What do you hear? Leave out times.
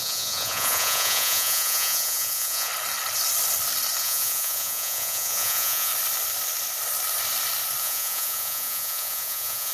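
A boiled fly agaric mushroom cap frying in oil in a steel saucepan.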